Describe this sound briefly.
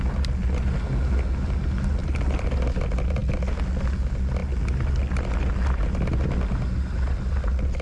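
Mountain bike descending a rocky trail: a steady low rumble of wind over the camera microphone, with light rattling and clicks from the bike running over rocks.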